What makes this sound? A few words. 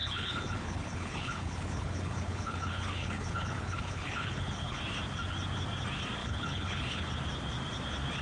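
frog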